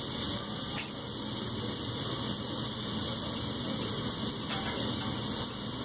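Steak and seafood sizzling on a hot teppanyaki griddle as the chef turns them with a spatula: a steady hiss.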